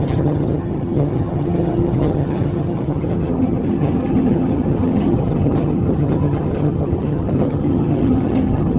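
Glacier Express metre-gauge electric train running along the track, heard from on board: a steady rumble of wheels on rails with some clickety-clack and a low, even hum.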